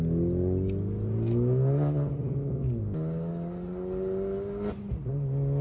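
Honda Civic Si's turbocharged 1.5-litre four-cylinder breathing through a PRL front pipe and downpipe and a MAP Performance catback with race muffler, pulling under acceleration. The exhaust note climbs in pitch, drops back about two and a half seconds in, climbs again and drops back once more near the end.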